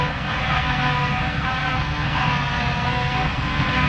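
CLAAS Jaguar 940 forage harvester chopping grass: a steady low engine rumble under a high, even whine from the chopping and blowing gear.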